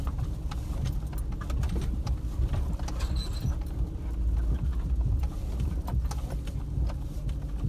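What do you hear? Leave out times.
Vehicle engine running at low revs while driving slowly over a rough forest track, with frequent rattling and knocks from the bumps.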